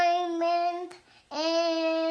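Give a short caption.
A young girl singing a slow tune in about six long, held notes with short breaks between them.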